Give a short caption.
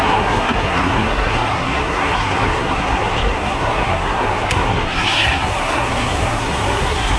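Steady rushing wind and road noise from a road bicycle moving at speed, with motor traffic passing alongside.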